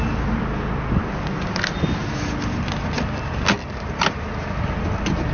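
Glove box latch of a 1957 Ford Thunderbird being worked by hand: a few short sharp clicks, the loudest about three and a half seconds in and another half a second later, over a steady low background rumble.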